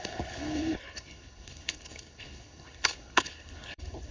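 Rural outdoor background with birds or fowl calling faintly and a few sharp clicks, the loudest two close together about three seconds in.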